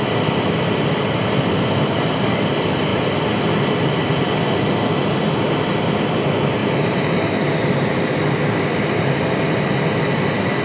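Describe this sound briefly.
Steady cabin noise inside an Embraer 175 airliner climbing after takeoff: the rush of its General Electric CF34 turbofans and the airflow, with a few steady high whining tones on top.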